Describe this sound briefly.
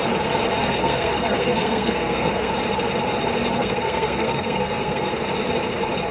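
Vintage NF industrial ceiling fan running on high speed on a solid-state speed control: a steady motor hum and whir of the blades.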